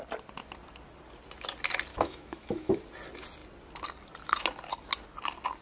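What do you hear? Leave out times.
Close-miked chewing of chewy tapioca pearls: wet, sticky mouth clicks and smacks.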